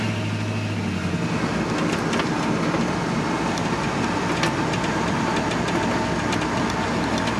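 1972 Chevrolet C10's factory 350 V8 pulling the truck down the road, heard from inside the cab. A steady engine note gives way about one and a half seconds in to a rougher mix of engine and road noise.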